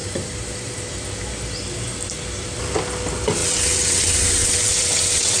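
Sliced ivy gourd frying in oil in a pan: a faint sizzle with a few light knocks, growing into a louder, hissing sizzle from about three and a half seconds in as the pan is uncovered.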